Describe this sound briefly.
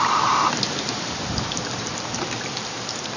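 Water overflowing from an RV fresh-water tank fill inlet and pattering onto the ground, the sign that the tank is full.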